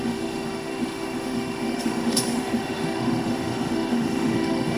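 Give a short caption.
Hydraulic ironworker's pump motor running at idle, a steady hum, with a couple of light metal clicks as the punch tooling is handled.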